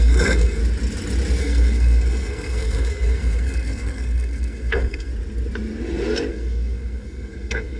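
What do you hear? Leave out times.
A 360 sprint car's V8 engine running, heard from an in-car camera.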